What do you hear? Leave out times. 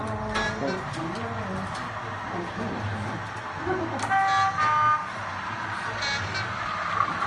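A model diesel locomotive and its coaches running along the track.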